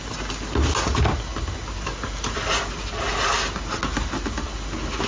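Cardboard packaging box being handled and opened: three light knocks about a second in, then soft rustling and sliding of cardboard.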